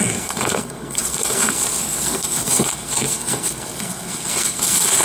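Clear plastic packaging around a mechanical keyboard rustling and crinkling as the keyboard is lifted out and handled, in several bursts.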